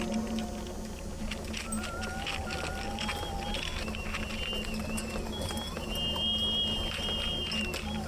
excerpt of KODAMA session in the woods north of La Pommerie
france